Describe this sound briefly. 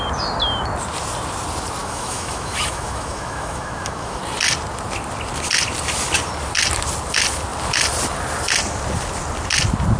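Outdoor garden ambience with a steady background hiss.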